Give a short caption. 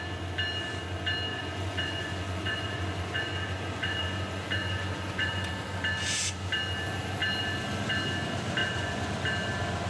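Train passing with its diesel locomotive's engine rumbling steadily and growing louder.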